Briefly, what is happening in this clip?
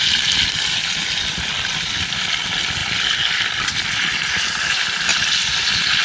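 Food sizzling steadily in a small frying pan held over a wood campfire.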